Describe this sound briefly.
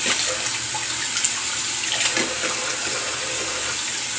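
Bathroom sink tap running steadily.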